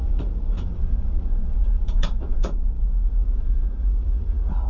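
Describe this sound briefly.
Car engine idling with a steady low rumble, heard from inside the cabin.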